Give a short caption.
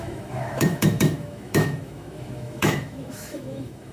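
Perforated steel skimmer clinking and scraping against a metal cooking pot as chicken dum biryani is scooped out. There are about six sharp clinks.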